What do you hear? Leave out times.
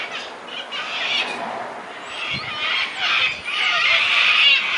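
A flock of sulphur-crested cockatoos calling with harsh screeches.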